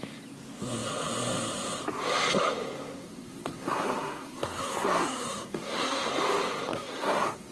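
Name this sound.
breathing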